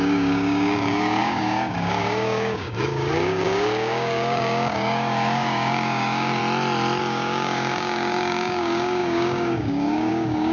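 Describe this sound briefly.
Modified garden tractor engine at high revs, pulling a weight sled.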